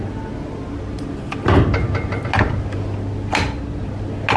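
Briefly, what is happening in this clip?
Metal cutlery scraping and clinking against an aluminium foil tray.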